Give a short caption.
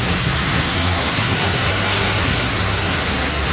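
Steady low rumble with an even hiss over it: outdoor background noise with no distinct events.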